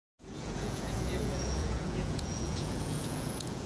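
Street traffic noise with a low engine hum, under the voices of a crowd of people talking.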